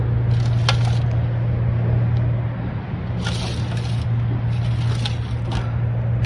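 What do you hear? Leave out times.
Small tinder fire of jute twine and cedar shavings burning, with scattered, irregular sharp crackles and pops over a steady low background hum.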